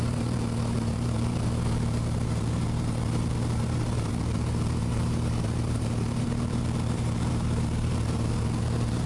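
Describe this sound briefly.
Steady, loud drone of a small aircraft's engine heard on board in flight, a low, even hum with several steady tones and no change in pitch.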